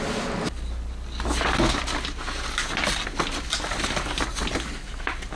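Pages of a paper instruction booklet being turned and handled, giving scattered light rustles and clicks over a low hum. A single thump comes about two seconds in.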